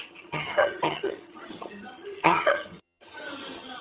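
A person coughing in two short fits, the second one harsher. After a cut, a steady hiss of steam from the pressure cooker begins.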